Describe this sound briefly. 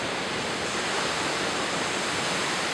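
Lake Superior surf.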